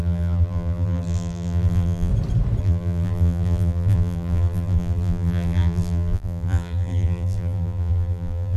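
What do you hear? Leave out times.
Car engine and road noise heard from inside the cabin while driving: a steady low drone.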